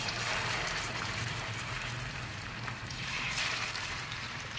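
Masala-coated fish pieces sizzling as they shallow-fry in hot oil in a frying pan, a steady dense hiss that swells a little about three and a half seconds in.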